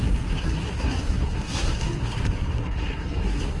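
Boat engine running steadily at idle, with water splashing and dripping as a wet cast net is hauled up out of the water beside the hull, and a louder splash near the middle.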